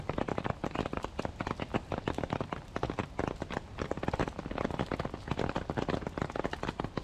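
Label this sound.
rain on umbrella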